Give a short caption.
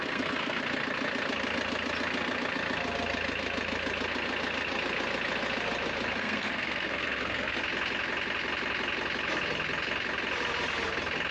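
McCormick D-430 tractor's diesel engine running steadily.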